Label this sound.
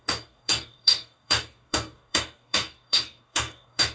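hammer on anvil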